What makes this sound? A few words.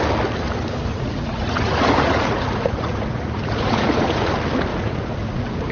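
water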